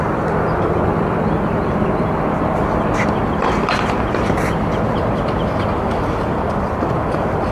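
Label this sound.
tennis ball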